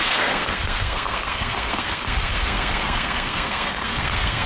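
Nordic classic racing skis hissing steadily over the snow in a long glide, with a brief sharp tick just after the start.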